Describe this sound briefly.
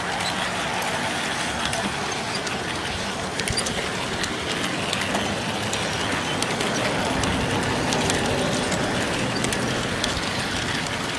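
G scale model train running on its track.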